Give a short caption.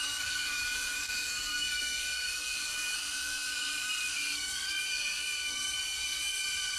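DJI Avata FPV drone's propellers whining in flight.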